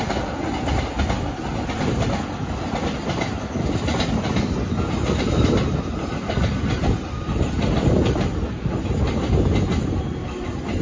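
A train running on the rails: a loud, steady rumble with many sharp clacks of wheels passing over the rail joints.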